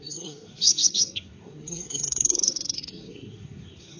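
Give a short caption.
Van Hasselt's sunbird (kolibri ninja) calling in short bursts of sharp, high chips and falling whistles.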